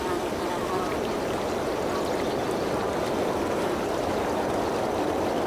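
Steady riverside ambience: a creek's water running, with insects buzzing.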